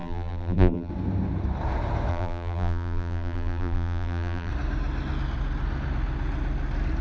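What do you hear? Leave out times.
Diesel engines of heavy earthmoving machinery running steadily.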